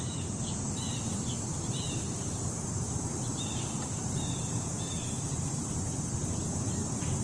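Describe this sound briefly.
Outdoor ambience: wind rumbling on the microphone under a steady high hiss, with birds chirping now and then.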